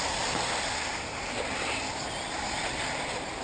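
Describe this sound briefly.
Steady rushing noise of wind on the microphone over the faint running of electric 1/8-scale off-road RC buggies on the track, with a few light ticks.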